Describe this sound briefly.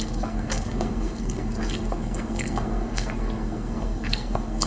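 Close-up chewing of mutton biryani eaten by hand: many short, wet mouth clicks, over a steady low hum.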